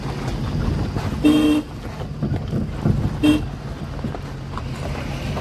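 Vehicle horn honking twice, a toot of about a third of a second about a second in and a short one about three seconds in, over a steady engine and road rumble.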